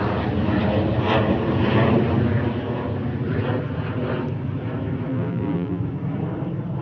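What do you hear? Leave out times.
A jet fighter flying over.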